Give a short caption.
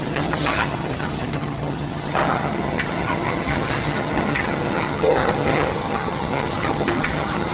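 Steady hissing roar of a strong gas burner flame under a pan of chicken curry, with the curry sizzling and a few sharp metal clinks.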